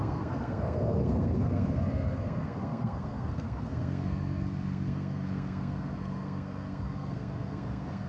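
A motor vehicle's engine running, settling into a steady low hum about three and a half seconds in over a rumbling background.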